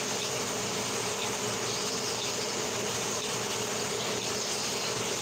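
A steady, faint buzzing hum, with faint short high chirps repeating about once a second.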